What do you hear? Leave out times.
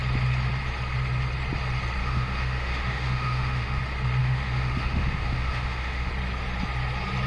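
Yamaha 75 hp four-stroke outboard motor running steadily at a constant speed, with the hiss of churning water from the boat's wake.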